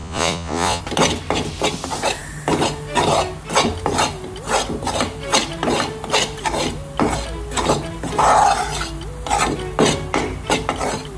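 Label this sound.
spatula scraping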